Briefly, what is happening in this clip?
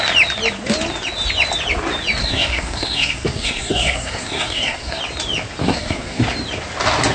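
Chickens calling.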